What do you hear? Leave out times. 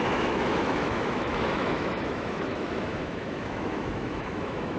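North Sea surf.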